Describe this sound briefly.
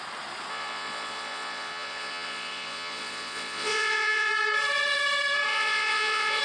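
German fire-engine two-tone sirens (Martinshorn) on vehicles turning out.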